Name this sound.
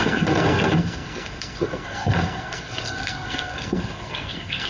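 eating pineapple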